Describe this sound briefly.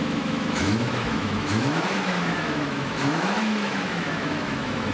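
Triumph TR6's 2.5-litre straight-six engine running steadily.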